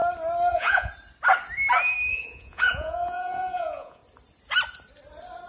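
Herding dog barking in a run of high, drawn-out yelps, about five of them, each starting sharply and held for up to a second.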